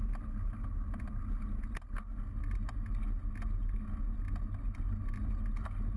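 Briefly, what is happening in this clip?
Steady loud rumble of wind and road vibration on a bicycle-mounted camera while riding, with occasional small knocks from bumps in the road.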